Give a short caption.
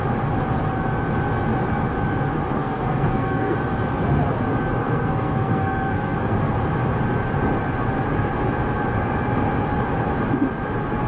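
Nankai 6000 series electric train running at a steady speed, heard from inside its lead car, a resistance-controlled motor car with Mitsubishi traction motors: a steady whine of motors and gears over wheel and rail noise.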